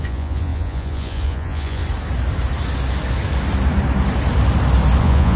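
A pork chop sizzling in a frying pan over an open fire. The sizzle grows louder near the end as the chop is turned over, and wind rumbles on the microphone.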